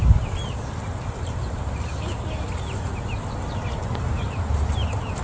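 Small birds chirping again and again in short calls over a steady low rumble, with one click at the very start.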